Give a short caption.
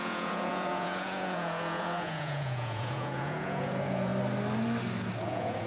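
Several bilcross race cars' engines revving hard together, their pitches rising and falling as they accelerate and lift, over a steady hiss.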